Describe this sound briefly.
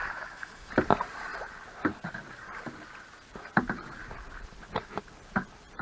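Canoe paddle strokes: the paddle dipping and splashing in the river.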